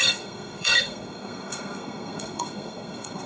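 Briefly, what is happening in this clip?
Metal knife and fork scraping and clinking against a ceramic plate while cutting pancakes.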